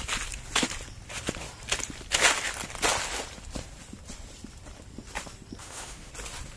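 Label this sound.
footsteps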